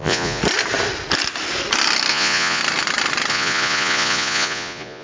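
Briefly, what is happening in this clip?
An impact wrench undoing the top nut on a front strut's shock absorber rod, with the coil spring held in spring compressors: a few short bursts.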